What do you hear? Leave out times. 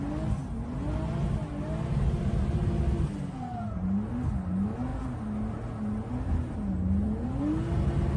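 Turbocharged BMW M50 straight-six in a rear-wheel-drive Mk1 Golf drift car, heard from inside the cabin, its revs rising and falling over and over as the throttle is worked through drifts, with the tyres skidding.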